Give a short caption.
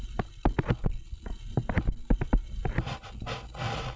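Pen stylus tapping and scratching on a touchscreen as numbers are handwritten: a string of sharp, irregular clicks.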